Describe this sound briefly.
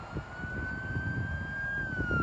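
Ambulance siren sounding a wail. Each cycle rises sharply, climbs to a peak.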